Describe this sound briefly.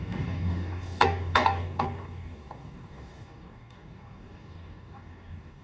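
Sharp metallic clicks from a balance-beam physician's scale being adjusted at its calibration screw with a flat screwdriver.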